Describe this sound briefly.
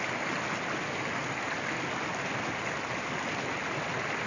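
Shallow rocky mountain stream rushing steadily over riffles and around boulders.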